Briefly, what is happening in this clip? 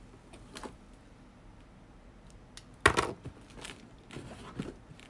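A cardboard shipping box sealed with clear packing tape being handled and opened by hand: scattered light taps and scrapes.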